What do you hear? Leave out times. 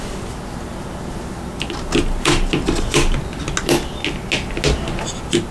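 Hard plastic and metal action-figure parts and accessories clicking and tapping as they are handled and set down, a long irregular run of sharp clicks.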